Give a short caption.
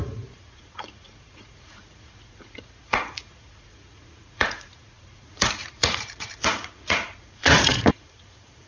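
Food-handling sounds at a kitchen counter: a bread knife and sliced bread handled on a paper bag.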